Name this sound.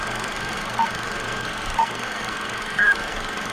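film projector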